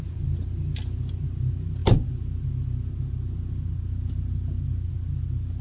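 UAZ Patriot's ZMZ Pro petrol engine running steadily, with one sharp knock about two seconds in and a couple of faint ticks.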